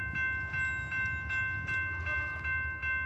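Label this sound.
crossing bell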